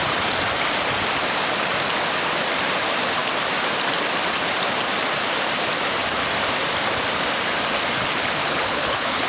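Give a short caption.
Shallow, rocky mountain stream rushing and splashing over boulders and cobbles: a steady, even sound of flowing water.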